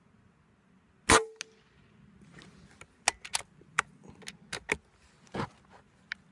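A .25 Benjamin Marauder PCP air rifle fires one shot about a second in, followed by a run of about ten sharp clicks as the rifle is handled and reloaded.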